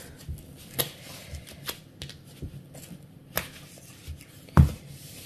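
Scissors snipping slowly through the plastic wrapping of a rolled canvas: a handful of quiet separate snips about a second apart, the loudest near the end.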